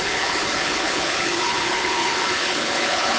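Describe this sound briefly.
iRobot Roomba robot vacuum running as it cleans, with a steady whirring hiss from its vacuum motor and brushes and a few constant whining tones over it.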